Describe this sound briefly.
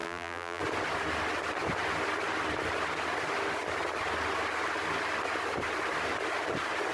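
Electric fan running steadily.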